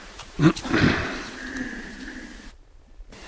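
A pause in a recorded talk: steady room hiss, with a faint short vocal sound about half a second in.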